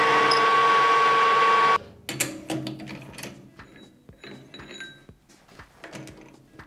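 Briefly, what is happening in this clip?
Metal lathe running with a steady hum and whine while turning a steel pin.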